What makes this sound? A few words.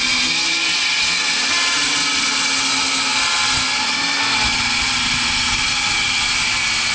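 circular saw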